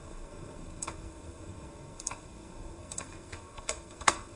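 Scattered keystrokes on a computer keyboard: about six separate short clicks with gaps between them, the loudest a little over three and a half seconds in, over a faint steady background hum.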